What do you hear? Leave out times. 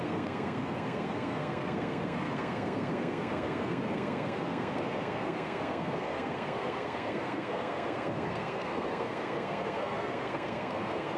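Underwater hydrophone recording of a melting glacier: a steady, dense crackle and hiss that does not let up.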